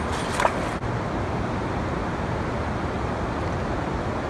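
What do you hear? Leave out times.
Light clicks and metallic jingling of fishing tackle being handled, scattered over a steady background hiss.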